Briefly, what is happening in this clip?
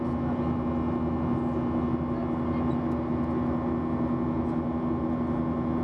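Boeing 737-800 cabin noise in the climb: the CFM56-7B turbofans running steadily at climb power under the rush of airflow, a constant hum with a few steady tones.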